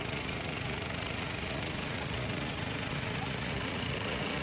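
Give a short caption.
Engine of a 1962 Snow Bird S-262 snowblower running steadily as it throws snow.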